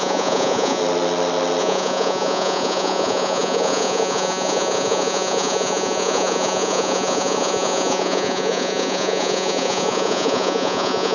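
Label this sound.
paramotor engine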